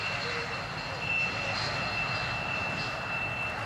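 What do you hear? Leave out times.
Jet engine of a two-seat F-16D Fighting Falcon rolling along the runway: a steady rush with a constant high whine running through it.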